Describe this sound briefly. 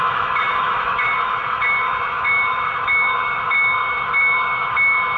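Sound-equipped model Conrail diesel locomotive moving slowly.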